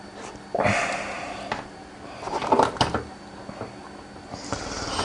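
Handling noises from a bench instrument's switch-mode power supply and its cabling: brief rustles, with a single sharp click about three seconds in.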